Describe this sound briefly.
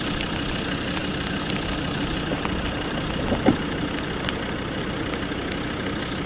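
Van engine idling steadily.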